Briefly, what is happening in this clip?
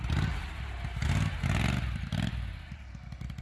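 Small engines of modified lawn tractors running and revving as they drive through mud, the pitch rising and falling.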